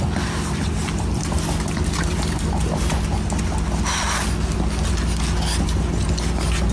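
French bulldog puppies shuffling about in a wire crate: faint scattered clicks and rustles over a low steady hum, with one short breathy rush about four seconds in.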